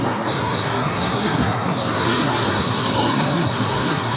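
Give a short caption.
Summer insect chorus: a steady high-pitched drone.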